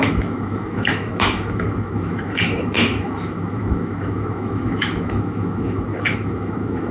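Close-up eating sounds from eating with the fingers: about eight short, sharp clicks and smacks at uneven intervals, over a low room hum.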